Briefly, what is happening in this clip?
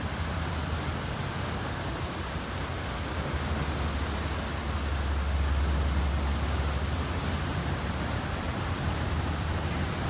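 Propeller wash churning behind a car ferry pulling away from its slip: a steady rush of water over a constant low rumble, swelling a little now and then.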